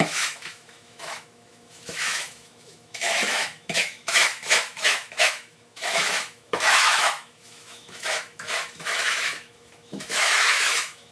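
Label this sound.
trowel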